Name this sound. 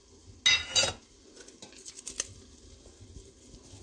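tea tin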